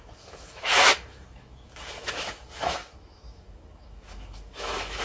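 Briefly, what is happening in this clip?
Karate gi sleeves and trousers swishing and snapping with the strikes, blocks and steps of the kata Pinan Godan.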